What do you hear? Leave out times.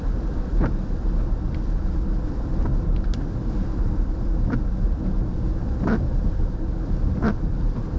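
Car driving on a wet road heard from inside the cabin.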